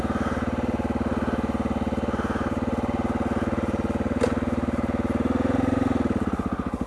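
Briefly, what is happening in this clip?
Dual-sport motorcycle engine running at low revs as the bike pulls away and rolls along slowly.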